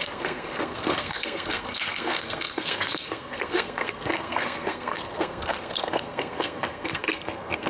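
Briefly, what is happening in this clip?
Close-miked eating sounds of marinated shrimp: wet chewing, sucking and lip smacks, with many irregular small clicks and crunches.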